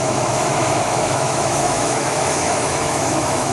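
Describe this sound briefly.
A field of crate-engine dirt late model race cars running at speed around a dirt oval.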